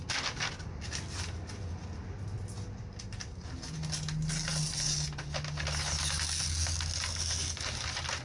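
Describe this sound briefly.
Protective masking being peeled off a Lexan (polycarbonate) window pane, giving an irregular run of crackling and tearing over a steady low hum.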